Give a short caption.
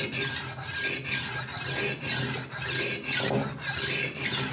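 Horl 2 rolling knife sharpener's diamond grinding disc rolled rapidly back and forth along a steel kitchen knife's edge.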